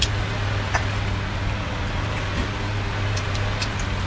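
Close-miked eating sounds: a few short, sharp chewing clicks over a steady low hum.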